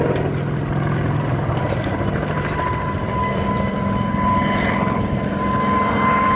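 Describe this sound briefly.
Kamov Ka-26 coaxial-rotor helicopter flying a display pass, its twin radial piston engines and rotor chop running steadily and loud. A high tone runs through it, rising slightly in pitch as the helicopter comes closer.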